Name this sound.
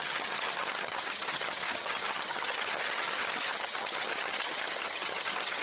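rain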